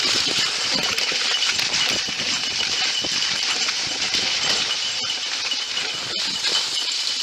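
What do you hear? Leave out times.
Kicksled runners hissing and scraping over snow as dogs pull the sled along, with a constant fine rattle and clink from the moving sled.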